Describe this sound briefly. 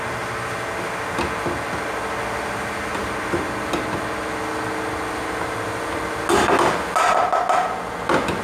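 Wooden spatula stirring diced chicken in a frying pan, with a few light knocks against the pan over a steady background hum.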